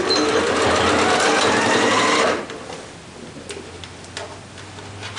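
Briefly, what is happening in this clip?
Domestic electric sewing machine stitching across layered fabric. Its motor whine rises in pitch as it speeds up.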